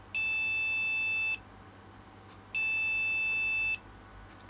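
A small buzzer on a Gigabyte H110M S2H motherboard's speaker header sounds two long, high-pitched beeps, each just over a second long and about a second apart. This is the board's POST error beep code as it fails to boot, which online advice ties to a memory problem.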